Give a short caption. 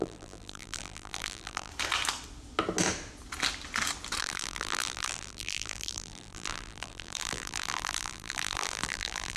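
Plastic cello wrapper of a 2021 Score football card pack being torn open and crinkled by hand. The crinkling comes in irregular bursts.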